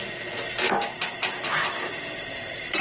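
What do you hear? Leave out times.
Kitchen knife knocking on a wooden cutting board while slicing onions.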